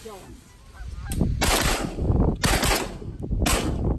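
Goose honks, then a volley of shotgun shots, about five in quick succession starting about a second in.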